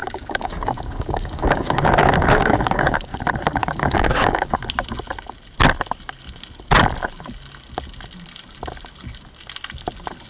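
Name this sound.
speargun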